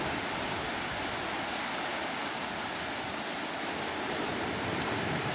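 Sea surf washing over rocks: a steady rush of waves with no distinct bird calls.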